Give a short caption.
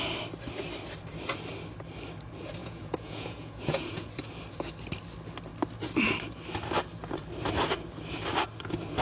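Adjustable sheet-metal duct elbow being rotated and handled: faint scattered clicks and short scrapes of thin metal.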